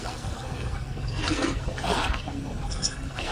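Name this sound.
ocean waves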